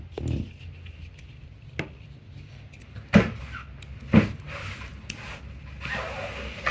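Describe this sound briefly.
Small plastic Lego pieces being handled and pressed together: a few sharp, separate clicks.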